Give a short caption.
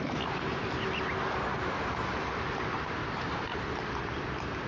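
A group of mute swans and cygnets feeding from a hand at close range: short calls and many small clicks of bills taking food, over a steady background noise.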